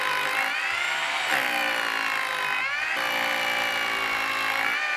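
Makita DHR202 18 V cordless rotary hammer hammer-drilling a 6 mm hole down into a concrete block. The steady whine dips in pitch and recovers about every one and a half seconds. The tool works neither easily nor with great strain.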